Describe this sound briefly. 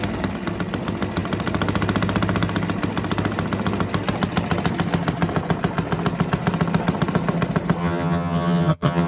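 Villiers 10 petrol engine on a Barford cement mixer running steadily, turning the mixer drum through its belt pulley.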